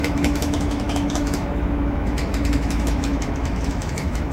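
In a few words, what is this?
clicks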